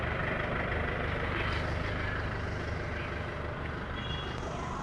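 Mitsubishi double-cab pickup's engine running steadily, growing slightly fainter toward the end as the truck moves off.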